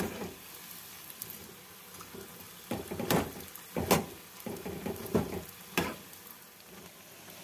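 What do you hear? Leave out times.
Battered potato cubes deep-frying in a kadai of hot oil with a steady sizzle. Irregular sharp clicks and knocks run through most of it as more pieces are dropped in and stirred with a metal slotted spoon against the pan.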